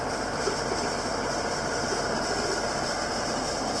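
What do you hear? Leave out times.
Sailboat's inboard diesel engine running steadily while motoring under way, mixed with the rush of wind and water past the boat.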